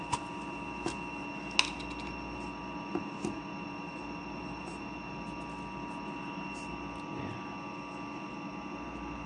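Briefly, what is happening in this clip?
A steady electrical or mechanical hum with a few fixed tones, like a room appliance running.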